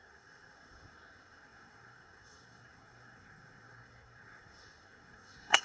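Golf club striking a teed golf ball: one sharp crack near the end, with a brief ringing after it, over a quiet outdoor background.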